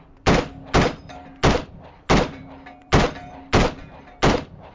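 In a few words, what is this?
rifle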